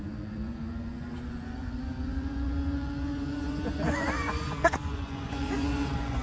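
Mini motorcycle's small engine running at a steady pitch as it rides up, growing louder as it approaches, with a sharp click about four and a half seconds in.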